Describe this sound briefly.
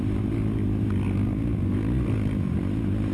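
Race quad (ATV) engine heard on board while it is ridden hard on a dirt motocross track, its revs climbing and dropping again and again through gear changes and corners.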